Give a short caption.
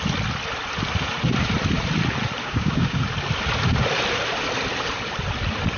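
River water flowing and sloshing around a wading elephant's legs, with irregular low rumbles of wind on the microphone.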